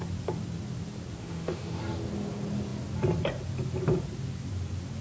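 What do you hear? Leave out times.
Light irregular knocks and taps of a wooden board being set and shifted against the aluminium table and fence of a miter saw, over a steady low hum.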